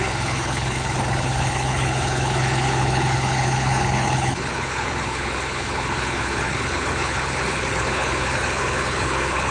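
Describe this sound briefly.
Two diesel tractors, an 855 and a 735, running hard under load in a tractor tug of war.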